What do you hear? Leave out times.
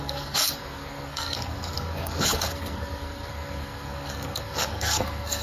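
Round file rasping across chainsaw chain cutters by hand, in separate short strokes at an uneven pace, about eight in all.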